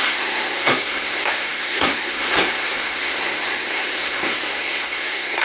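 Light metallic clicks and taps, about six, spread unevenly over a few seconds, from handling the gear housing of a hand-cranked grinder and screwing down its cover plate with a screwdriver. The loudest click comes near the end.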